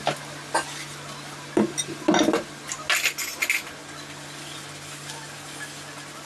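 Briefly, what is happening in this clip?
Hand dishwashing at a kitchen sink: metal pans and utensils knocking and clattering against the sink and other dishware in scattered sharp clanks.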